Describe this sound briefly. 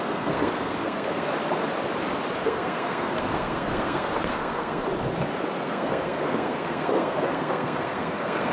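Steady rushing of river water, with no distinct events.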